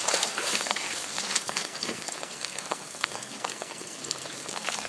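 Running floodwater with a steady hiss and many small drips and patters throughout.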